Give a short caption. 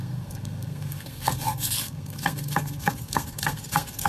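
Cleaver slicing cooked sausages on a wooden chopping board.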